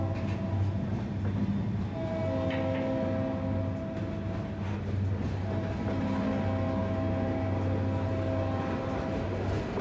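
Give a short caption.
Freight train cars rolling past at close range, the wheels clacking and rumbling steadily over the rails.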